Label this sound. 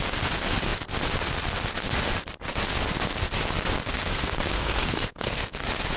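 static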